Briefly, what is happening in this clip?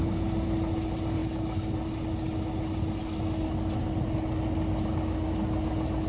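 Light aircraft's engine and propeller running steadily at low taxi power, heard from inside the cockpit as an even drone with one strong steady hum.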